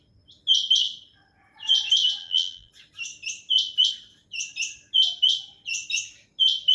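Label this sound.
quail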